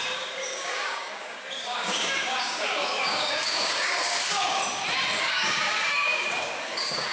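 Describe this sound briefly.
Youth basketball game in a large gym: a basketball bouncing on the hardwood court under many overlapping voices of players and spectators calling out.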